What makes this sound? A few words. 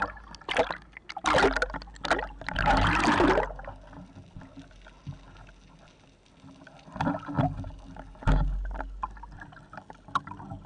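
water splashing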